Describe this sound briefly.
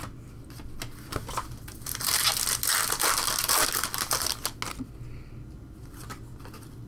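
A foil trading-card pack wrapper torn open and crinkled.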